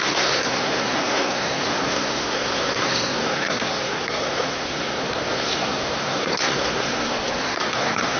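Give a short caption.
Tamarind leaves and twigs rustling and snapping, with scattered sharp cracks.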